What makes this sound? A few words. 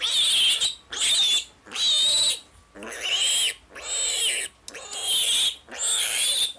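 pig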